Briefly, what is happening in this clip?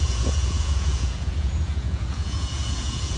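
Vehicles driving past one after another with their engines running, and a series of short car-horn toots.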